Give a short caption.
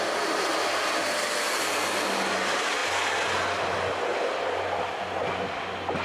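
A Pacer diesel railbus passes close.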